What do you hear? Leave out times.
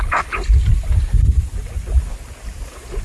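Wind buffeting the microphone in gusts, over a shallow river's water splashing and trickling in short bursts.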